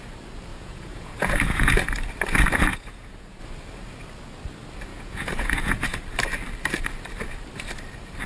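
A muskie being handled on a wooden measuring board on a boat deck: two loud bursts of thumping and scuffing between one and three seconds in, then a longer, quieter stretch of scuffs and separate knocks as the fish is held down against the board.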